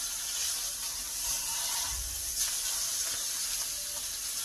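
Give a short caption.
Hot oil and rendered beef fat sizzling steadily in a cast iron skillet.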